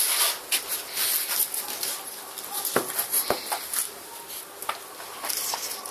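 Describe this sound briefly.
Two puppies scuffling and play-fighting on a tiled floor: a busy, irregular patter of paws and claws with scratchy scuffing.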